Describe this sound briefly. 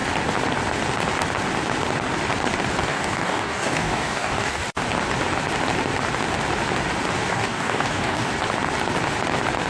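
Steady rain falling, an even hiss thick with the ticks of individual drops.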